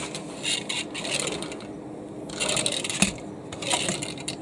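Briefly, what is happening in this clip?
A small die-cast toy car being handled and set down on a table.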